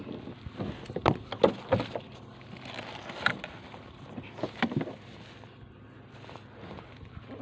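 Knocks and clatter of a freshly landed mangrove jack being handled on a plastic kayak's deck, with about six sharp knocks in the first five seconds, then quieter rustling and shuffling.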